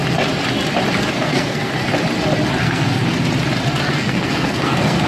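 Steady street-side background noise with traffic, broken by a few sharp clicks in the first two seconds.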